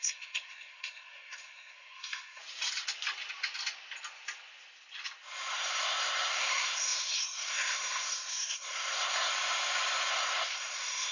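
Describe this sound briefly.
A few knocks and clicks of a wooden panel being handled on a table saw.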